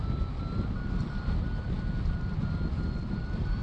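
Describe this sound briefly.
Wind rushing over the microphone of a camera on a flying paraglider, with a paragliding variometer's high tone sounding steadily and wavering slightly in pitch.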